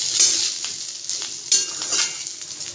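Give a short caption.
Metal spatula scraping and knocking against a steel kadhai as fried chicken pieces are tossed, with about five sharp clacks, over a hiss of hot oil sizzling. The sizzle fades as the pan cools with the gas turned off.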